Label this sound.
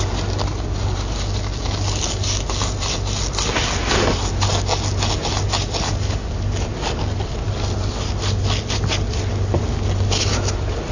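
scouring pad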